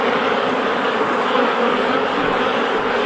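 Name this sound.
bee swarm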